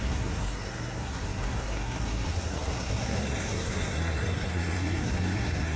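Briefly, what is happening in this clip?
Motorcycle on the move: steady engine rumble mixed with road and wind noise.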